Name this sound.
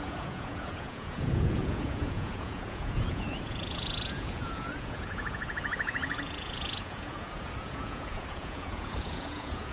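animal calls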